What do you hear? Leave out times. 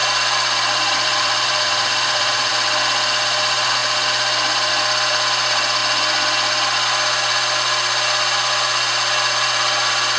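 Grizzly G0704 milling machine's spindle running at a steady whine while a 1/8 inch drill bit feeds into aluminum.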